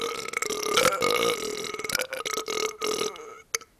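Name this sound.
burp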